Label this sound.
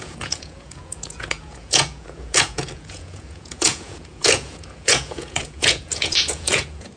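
slime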